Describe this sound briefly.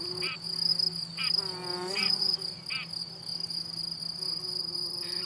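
A steady, high-pitched insect trill continues throughout. Short bird call notes are scattered over it.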